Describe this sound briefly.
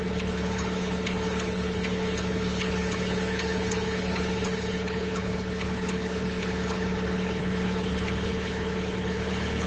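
Steady mechanical hum from a 1994 Huskee riding lawn tractor's engine, holding one constant pitch with light ticking throughout.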